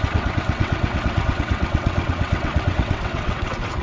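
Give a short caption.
Honda GX340 single-cylinder engine running steadily with an even, rapid beat.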